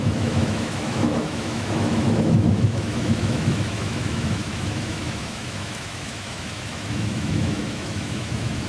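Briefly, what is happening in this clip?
Heavy rain falling steadily.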